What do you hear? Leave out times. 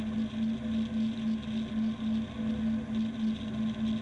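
Yamaha 212X jet boat's engines running at a steady speed, a steady drone with a slight pulsing beat and no change in pitch.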